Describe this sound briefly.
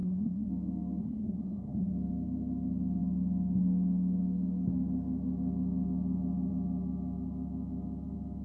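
Gong played continuously for a sound bath.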